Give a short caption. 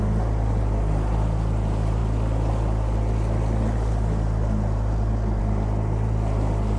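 Boat's outboard motor running steadily under throttle, straining against a snagged crab-pot line to drag the pot free of the seabed. Water churns in the prop wash.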